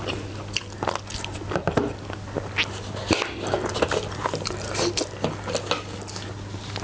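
Close-miked eating: wet chewing and lip smacks, with fingers squishing and mixing rice in a steel plate. A steady low hum runs underneath.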